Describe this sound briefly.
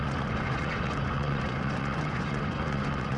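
Vehicle engine running steadily while driving along a gravel forest track.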